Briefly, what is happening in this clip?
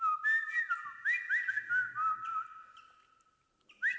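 Recorded sooty-headed bulbul (kutilang) calls played from phone speakers.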